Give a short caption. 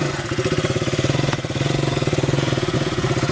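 KTM RC 200's single-cylinder engine on its stock exhaust, running at low revs as the bike crawls over rocky ground.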